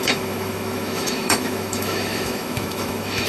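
A few faint, sharp clicks of a metal fork touching a nonstick frying pan as grated potato is pressed flat, over a low steady hum.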